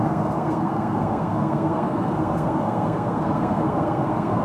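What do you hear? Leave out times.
Steady in-flight cabin noise inside a Boeing 777-300ER with GE90 engines: an even rush of airflow and engine drone with a low steady hum.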